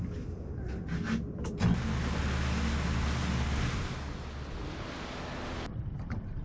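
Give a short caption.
Yamaha F150 outboard motor running as the boat moves through the water, a steady low hum.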